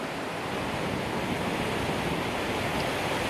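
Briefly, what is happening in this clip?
River rapids rushing over rock ledges as a steady, high-volume white noise.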